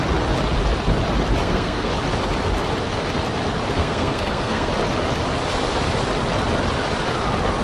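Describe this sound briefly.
Storm wind and breaking surf.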